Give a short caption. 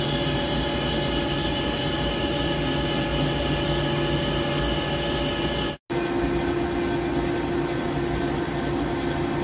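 Heavy CNC lathe running while turning a steel roll shaft.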